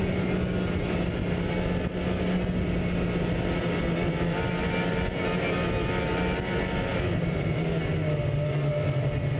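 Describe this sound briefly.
Ski-Doo MXZ 380 two-stroke snowmobile engine running at trail speed.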